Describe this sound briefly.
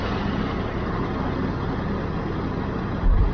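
Steady low rumble of a car driving slowly along a town street.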